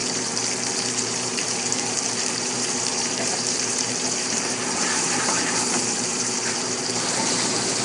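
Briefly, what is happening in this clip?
Shrimp and vegetables sizzling in butter in a sauté pan over a gas burner, a steady hiss over a faint hum.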